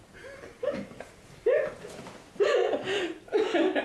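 A woman and a man laughing: short bursts that grow louder and closer together from about two and a half seconds in.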